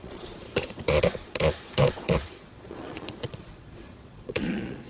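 A quick run of sharp knocks and thumps, about six in a second and a half, then a few faint ticks and one more thump with a brief rustle a couple of seconds later.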